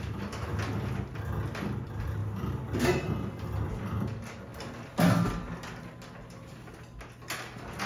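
Free-improvised double bass and percussion: a low bass rumble with scraping and rattling from a metal chain laid across the bass strings, broken by sharp struck hits about two and a half and four and a half seconds in, then quieter.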